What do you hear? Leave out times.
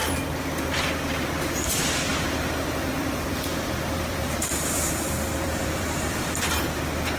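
Bradbury / Herr Voss loop cut-to-length steel coil line running: a steady machine hum.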